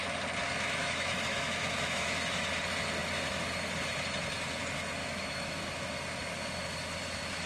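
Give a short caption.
Kubota KAR90 combine harvester running steadily while harvesting rice, a continuous engine and machinery drone.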